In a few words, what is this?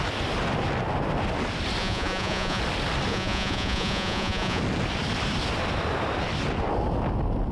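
wind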